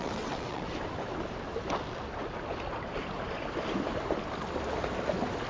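River water washing and splashing around a kayak hull, with wind noise on the microphone; a steady rushing with no letup.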